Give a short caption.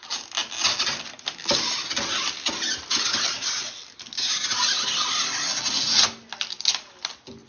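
A utility knife slicing through tensioned screen-printing mesh and its plastic sheet along the edge of an aluminium frame, a rasping, tearing cut in several long strokes with brief pauses.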